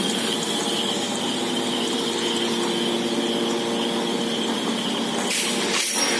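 Horizontal ring-type stretch-wrapping machine for aluminium profiles running: a steady high whine over a low mechanical hum, with a short burst of noise about five and a half seconds in.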